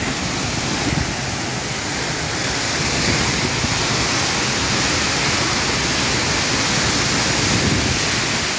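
Sea surf breaking and washing over rocks, a steady noise, with wind buffeting the microphone.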